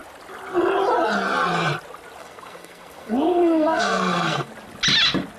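Lion roar, twice, each call about a second long, used as the lion's sound. A short sharp burst comes near the end.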